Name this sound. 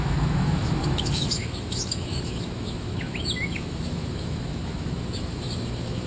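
birds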